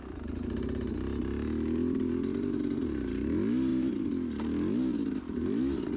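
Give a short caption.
Two-stroke dirt bike engine revving up and down again and again as the throttle is worked, with a few brief lulls.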